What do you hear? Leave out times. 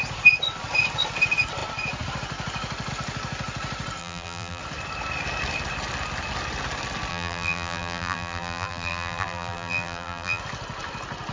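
A JCB 3DX backhoe loader's diesel engine running and revving in several short cut clips.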